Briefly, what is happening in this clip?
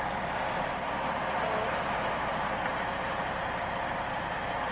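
Dump truck's diesel engine running steadily, heard from inside the cab with the window down.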